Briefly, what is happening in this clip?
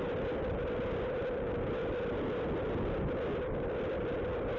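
Suzuki Burgman scooter running steadily at road speed, its engine hum mixed with a continuous rush of wind over the microphone.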